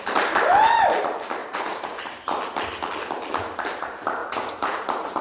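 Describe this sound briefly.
A moment of near silence.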